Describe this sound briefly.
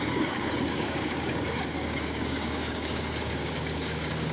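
Diesel engine of a Kubota DC-105X rice combine harvester running steadily under load as it cuts and threshes, fitted with a modified aftermarket exhaust.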